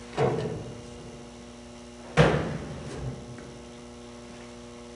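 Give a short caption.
Steady electrical hum, with a few short knocks and thumps over it.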